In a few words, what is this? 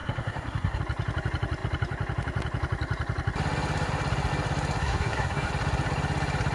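vehicle engine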